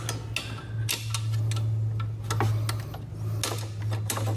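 Irregular sharp metallic clicks and taps from a motor-mount bolt and tool being worked into place by hand against the engine bracket, a dozen or so spaced unevenly, over a steady low hum.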